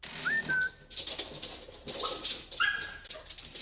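A dog whining in three short, high-pitched whimpers, over clicks and rustling as the flat's door is opened.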